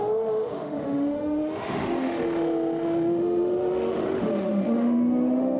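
Historic racing car engine pulling hard up the road, its pitch climbing and dropping at upshifts about a second in and again near five seconds.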